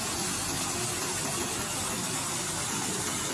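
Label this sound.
waterfall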